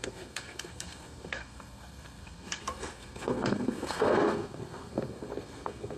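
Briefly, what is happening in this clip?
A cat batting a plastic ball around the track of a round scratch-pad toy. Scattered light clicks and taps.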